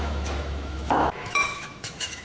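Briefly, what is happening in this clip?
Glass bowls and dishes knocked and set down on a wooden board: a handful of sharp clinks and knocks, some ringing briefly.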